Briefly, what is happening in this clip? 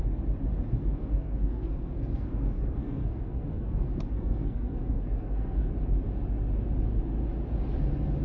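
Steady low rumble of a car driving, with road and engine noise heard from inside the cabin.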